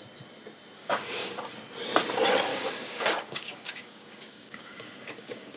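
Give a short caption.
Small hardware being handled on a desk.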